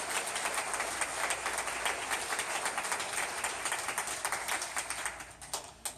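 A large audience applauding. The clapping thins out and dies away about five and a half seconds in.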